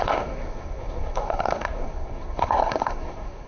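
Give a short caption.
A slate pencil being bitten and chewed.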